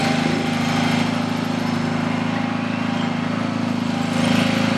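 Small engine of a motorized shed mover running steadily while it carries a shed.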